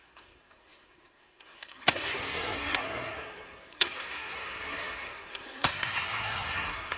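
Three black-powder musket shots about two seconds apart, each a sharp crack followed by a long rolling echo.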